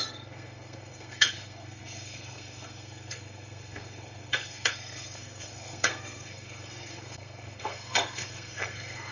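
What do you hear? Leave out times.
A steel spatula stirring onion, curry leaves and peanuts frying in a stainless steel pressure cooker.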